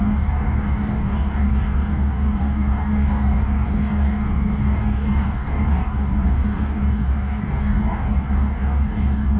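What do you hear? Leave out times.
Tohoku Shinkansen Yamabiko train running at speed, heard inside the passenger car: a steady low rumble and hum of running noise.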